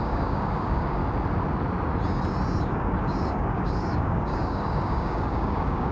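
Outdoor ambience: a loud, steady rush of noise, with a high pulsing call that repeats in short runs and then holds as one steady tone for the last couple of seconds.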